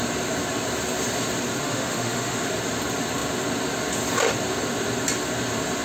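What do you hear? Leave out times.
Steady fan-like whir of kitchen appliances.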